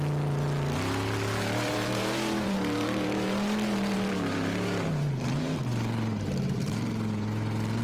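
Off-road hill-climb buggy's engine running hard at high revs as it claws up a steep sandy slope, the pitch wavering as the wheels scrabble for grip. About five and a half seconds in, the revs drop and rise again twice in quick succession.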